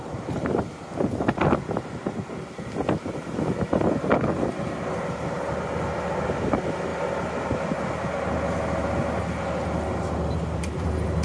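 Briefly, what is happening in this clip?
Nippon Sharyo portable diesel generator running steadily.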